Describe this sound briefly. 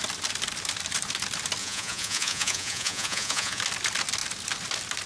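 Wood fire burning in a fireplace, crackling steadily with frequent sharp snaps and pops from the burning logs.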